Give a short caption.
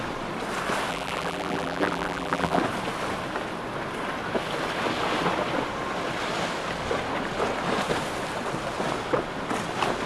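Rushing, splashing water and waves, with wind buffeting the microphone and frequent short splashes.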